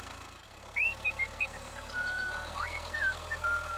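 Tractor engine running at a steady low idle-like hum, with short high whistled chirps and glides over it from about a second in, including two longer held whistle notes.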